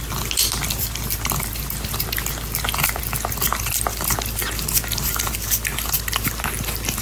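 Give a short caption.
Cat licking a squeeze-tube cat treat held out by hand: a long run of quick, wet tongue clicks and smacks.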